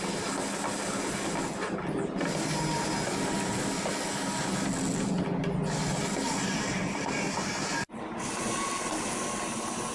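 Small DC motor of a homemade battery-powered screwdriver running with a steady, quiet whir as it turns a screw. It stops briefly a few times.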